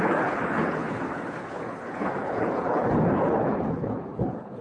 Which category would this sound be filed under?
Sound effects > Natural elements and explosions